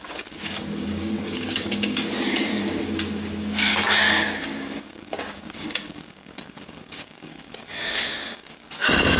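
Phone handling noise: scattered clicks and rubbing as the phone shifts against clothing. A short, louder rustling burst comes near the end.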